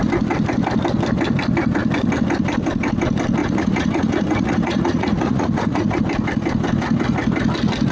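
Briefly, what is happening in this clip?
Hebei tractor engine idling with a steady, even beat of rapid firing pulses.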